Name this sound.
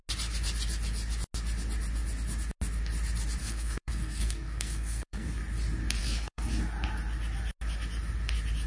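pencil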